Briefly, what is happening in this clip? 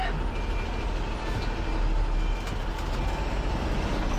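Haryana Roadways bus engine and road noise heard from inside the cabin as the bus drives on, a steady low rumble.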